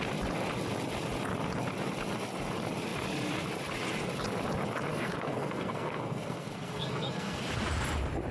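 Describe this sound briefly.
Motorcycle engine running steadily while riding along a road, its note wavering slightly with the throttle, with wind rumbling on the microphone that comes and goes.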